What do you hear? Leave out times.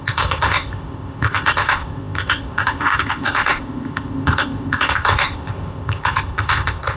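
Typing on a Keycool KC84 mechanical keyboard with lubed Gateron KS9 Black linear switches, a steel plate and an ABS case: quick runs of keystrokes broken by short pauses, over a faint steady low hum.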